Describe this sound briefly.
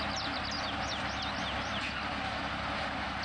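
Small narrow-gauge diesel locomotive hauling a long train of peat wagons, its engine running steadily and growing louder as it approaches.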